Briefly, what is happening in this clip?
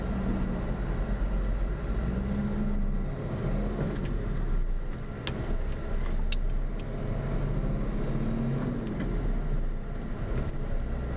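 Truck engine and road noise heard from inside the cab while driving on a highway: a steady low rumble, with the engine note rising and falling a few times.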